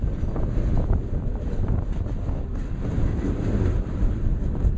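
Freight train of railroad tank cars rolling past: a steady low rumble of steel wheels on the rails with scattered light clicks, with strong wind buffeting the microphone.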